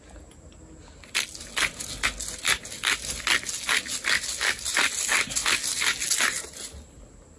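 Hand-twisted pepper grinder grinding black pepper, a run of sharp rasping strokes at about two and a half a second, for about five seconds.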